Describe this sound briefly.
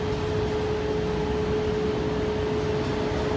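Electric double-deck passenger train running slowly along a station track.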